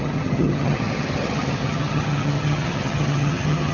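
The 400 cubic-inch V8 of a 1979 Lincoln Continental Mark V idling with a smooth, steady hum. It runs so quietly you can barely even hear it.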